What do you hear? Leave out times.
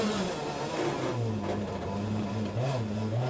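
Rally car engine heard from inside the cockpit at full throttle, rising in pitch through each gear and dropping at each shift or lift, again and again.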